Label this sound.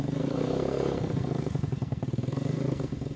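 motorcycle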